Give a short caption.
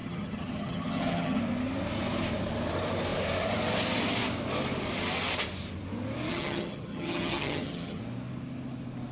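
Formula offroad car's engine revving up and falling back again and again in short bursts, over a steady low hum.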